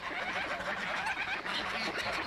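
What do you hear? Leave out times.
A flock of farm birds calling over one another, growing louder.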